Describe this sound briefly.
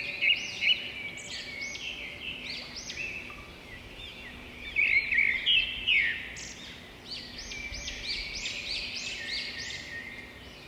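Birds chirping in bursts of quick repeated high notes, over a faint steady hum.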